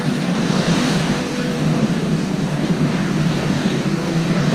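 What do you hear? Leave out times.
Small waves washing onto a sandy beach: a steady wash of surf that swells gently a couple of times.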